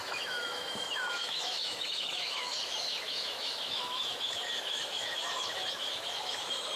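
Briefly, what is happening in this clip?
Outdoor ambience of wild birds calling.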